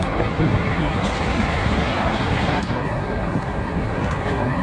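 Steady rushing noise of a small hatchback's front end on fire, with a few faint crackles and pops.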